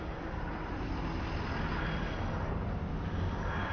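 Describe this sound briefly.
Wind rushing over the microphone with tyre and road noise while riding an e-bike: a steady rushing rumble that grows slightly louder.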